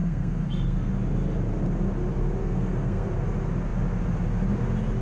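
A steady low hum of background noise with no clear clicks or knocks.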